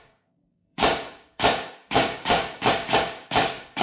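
Krytac SPR-M airsoft electric gun with a Gate Aster MOSFET firing single semi-auto shots, eight in about four seconds. Each is a sharp crack of the gearbox cycling, with a short ringing tail, and the shots come closer together in the middle.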